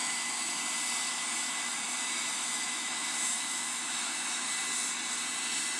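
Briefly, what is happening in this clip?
Business jet's rear-mounted turbofan engines running at idle with a steady high whine.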